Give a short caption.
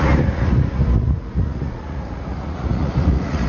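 Convoy of vintage military jeeps and army trucks driving past one after another, engines droning over tyre and road noise.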